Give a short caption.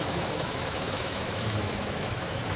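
Lionel O scale model trains running on three-rail track: a steady rushing rumble of wheels and motors with no distinct events.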